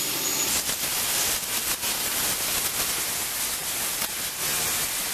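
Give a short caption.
A run of shop power tools working a cocobolo wood knife handle. First a bandsaw cuts the wood.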